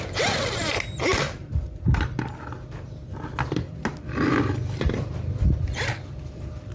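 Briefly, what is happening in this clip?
Handling noises from the plastic housing of a handheld electric wood-cutting saw as its handle is fitted.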